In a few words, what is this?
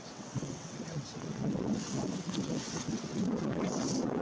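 wind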